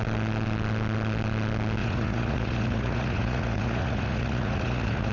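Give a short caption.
Steady drone of a model Spitfire's electric motor and propeller in flight, picked up by the onboard cockpit camera, holding one pitch at constant throttle over a hiss of rushing air.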